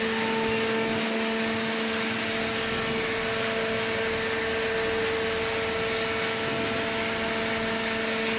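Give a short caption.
Hydraulic power unit of a horizontal cardboard baler running: a steady electric-motor-and-pump hum with an even whine, unchanging throughout.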